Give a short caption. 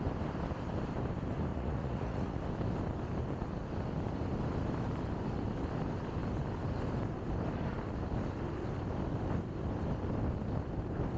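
Steady road noise from a car driving at speed on a highway: tyre rumble and wind, unchanging, with no separate sound standing out.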